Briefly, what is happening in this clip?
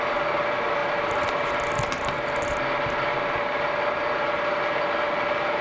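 A milling machine runs steadily while a 10 mm end mill cuts counterbores in a metal gear blank.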